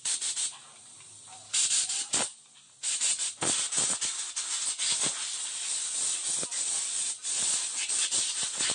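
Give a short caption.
Compressed-air siphon spray gun hissing in many short, irregular bursts as the trigger is pulled and released, blasting cleaning fluid over a crankshaft.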